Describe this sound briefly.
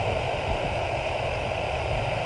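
Boeing 737-900ER's twin CFM56 jet engines running at taxi power as the airliner rolls slowly past: a steady rushing whine over a low rumble, easing off slightly as it moves on.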